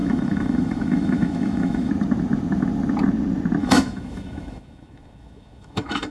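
Cassette deck of a multi-audio recorder/player giving off a steady low buzz, which the owner links to the phone held near the player. About three and a half seconds in there is a sharp click, after which the buzz fades away. A couple of brief clicks come near the end.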